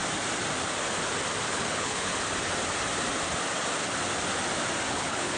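Tomara Waterfall's white water pouring down a rock face, a steady, even rush of falling water.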